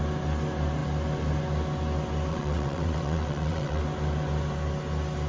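Diesel engine of a marine travel lift running steadily, with an even low throb of about three beats a second under a steady hum.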